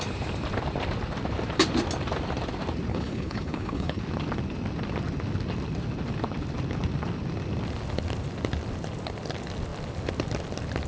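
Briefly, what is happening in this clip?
Rain falling on tent fabric.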